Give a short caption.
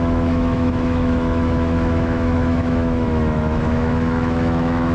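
An airboat's engine and propeller running loud.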